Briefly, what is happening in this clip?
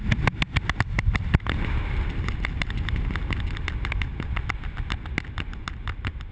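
Wind buffeting the camera's microphone under an open parachute: a steady low rumble with several runs of rapid flapping clicks.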